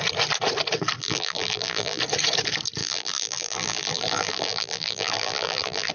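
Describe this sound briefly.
Close-miked chewing of crispy deep-fried battered food, a dense run of fast crunches and crackles.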